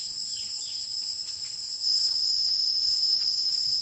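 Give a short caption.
A steady, high-pitched insect chorus, with scattered faint clicks and a few short chirps in the first part.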